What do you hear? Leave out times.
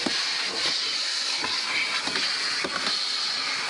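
Automatic car wash dryer blowers blasting air over the car, a loud, steady hiss heard from inside the cabin.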